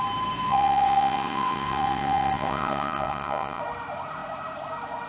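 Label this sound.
siren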